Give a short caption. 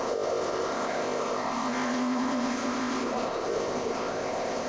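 Rally car engine heard from inside the cabin.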